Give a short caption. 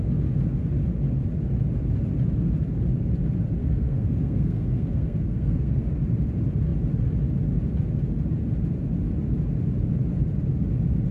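Steady low rumble of airliner cabin noise, heard from a passenger seat inside the cabin.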